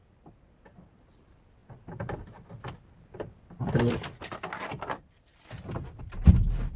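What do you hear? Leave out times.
Building materials being handled and fitted by hand during shelter construction: irregular knocks, rattles and rustles.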